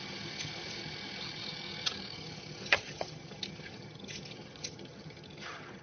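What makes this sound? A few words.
electric motor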